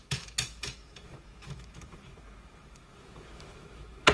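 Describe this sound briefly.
Wooden table easel sketchbox being handled and adjusted by hand, with irregular wooden knocks and clicks of its parts and fittings.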